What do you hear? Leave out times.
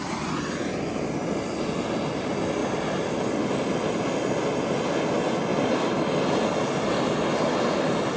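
Handheld gas torch burning with a steady loud rushing hiss as it heats a copper battery-cable lug for soldering.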